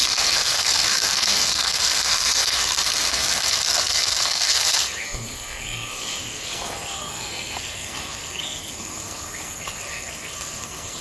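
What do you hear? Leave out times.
Pieces of vola fish frying in hot oil in an iron wok.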